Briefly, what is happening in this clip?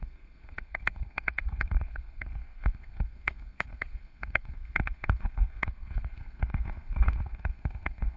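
Mountain bike riding over a loose gravel dirt track: dense, irregular rattling and knocking from the tyres and bike over the stones, with a low wind rumble on the microphone.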